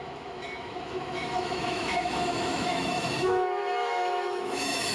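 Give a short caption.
Diesel freight locomotive's horn sounding a chord as the train approaches.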